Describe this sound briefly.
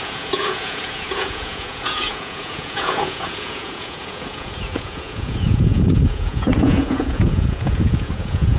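Metal spoon stirring potato greens in a metal pot over a wood fire, the just-added oil sizzling, with many short clicks and scrapes of the spoon against the pot.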